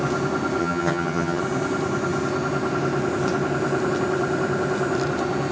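Steady hum of running fusor lab equipment, with a few steady whining tones over it and one faint click about half a second in.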